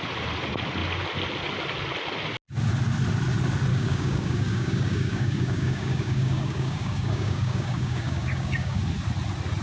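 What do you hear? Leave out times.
Steady outdoor background noise, an even hiss with no clear source.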